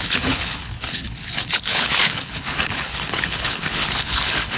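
Dry leaf litter rustling and crackling as it is handled and shifted, in irregular crinkles.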